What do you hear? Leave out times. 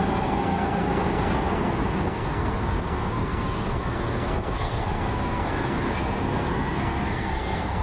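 Rental go-kart's petrol engine, heard from the driver's seat, running hard.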